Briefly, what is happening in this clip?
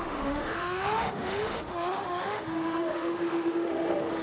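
BMW drift car engine revving up and down with tyre squeal as the rear tyres spin.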